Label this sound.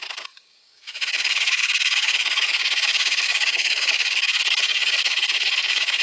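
hand saw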